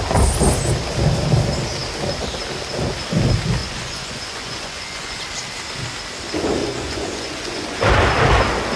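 Thunder rumbling in rolling peals: a loud one right at the start that rolls on for several seconds, and another about eight seconds in.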